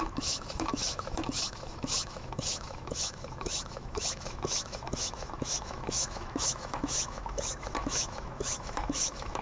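Hand pump of a Koshin 4-litre pressure sprayer worked up and down to build pressure in the tank, a short hiss of air with each stroke about twice a second, with plastic clicks and knocks from the handle.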